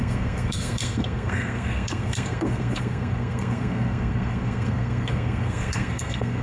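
Hand wrench working a bracket bolt on an engine: a handful of sharp, irregular metal clicks and clinks as the wrench is fitted and turned, over a steady low hum.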